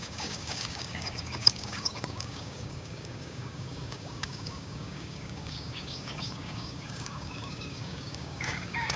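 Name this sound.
rooster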